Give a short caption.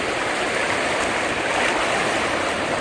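Sea waves breaking and washing over a rocky shore.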